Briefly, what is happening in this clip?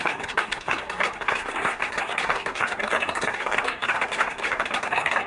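A small crowd applauding, many hands clapping at once.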